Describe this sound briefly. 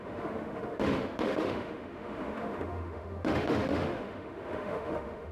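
Aerial fireworks going off in a continuous barrage.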